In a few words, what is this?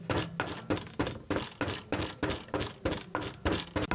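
mortar and pestle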